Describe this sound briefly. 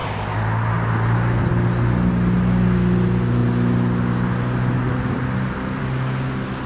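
Road traffic on a street.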